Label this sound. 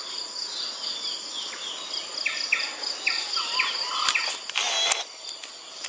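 insects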